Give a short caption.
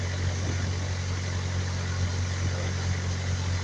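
Small motorboat's engine running steadily at cruising speed, a low, even drone.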